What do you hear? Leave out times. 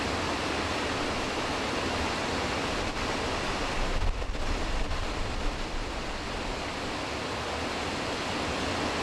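Steady rushing of flowing river water.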